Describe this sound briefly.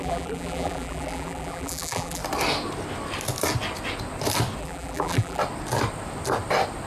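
Kitchen knife slicing small red chillies on a plastic cutting board.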